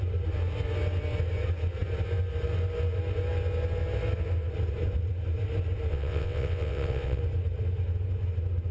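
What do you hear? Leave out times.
BMW Compact E36 rally car's engine, heard from inside the cabin, revving hard through the gears at racing speed.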